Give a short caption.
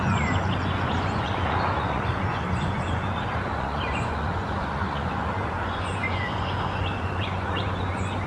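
Outdoor ambience: a steady low rumble under scattered faint chirps of small birds.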